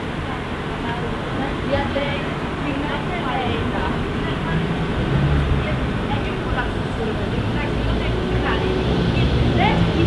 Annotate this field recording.
Sounds from a 2nd floor balcony of one of the city's main streets, Analipseos.